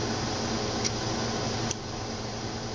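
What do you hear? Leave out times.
Steady mechanical whir and hum, broken by three light clicks.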